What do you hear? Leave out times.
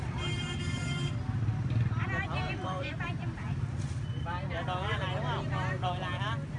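Steady low rumble of street traffic under scattered voices of people talking nearby.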